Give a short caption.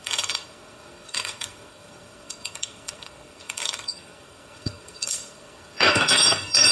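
A series of separate clinks, clicks and short rattles from handling a stainless-steel coffee canister, its lid and a small cup while measuring out coffee beans.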